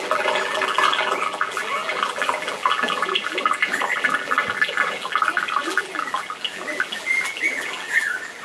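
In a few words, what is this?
faucet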